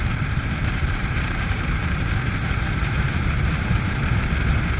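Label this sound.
motorcycle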